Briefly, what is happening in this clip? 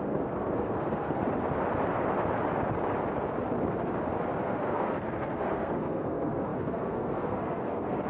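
Steady rush of wind and road noise from a motorcycle riding at speed, picked up by a bike-mounted camera's microphone, with no distinct engine note standing out.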